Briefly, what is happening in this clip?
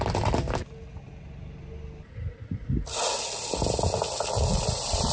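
Objects cracking, crackling and scraping as they are crushed under a car's tyres, in a run of short passages that start and stop abruptly.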